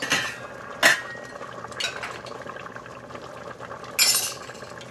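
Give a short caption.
Kitchen clatter of a wooden spoon stirring a stainless steel stockpot, with a few sharp knocks and clinks of utensils on metal.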